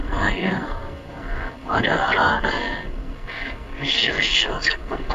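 A person whispering close up in short breathy phrases, with a few sharp clicks between them.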